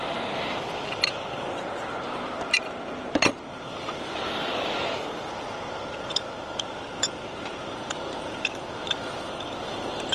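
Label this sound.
tow truck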